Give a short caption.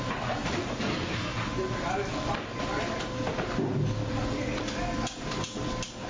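Gloved hands squeezing and mixing ground meat with liquid in a stainless steel bowl, over a steady kitchen machine hum with frequent knocks and clatter.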